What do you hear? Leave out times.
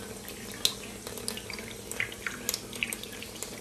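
A thin stream from a kitchen faucet trickling into a stainless steel sink, with many small, irregular drip and splash ticks on the steel.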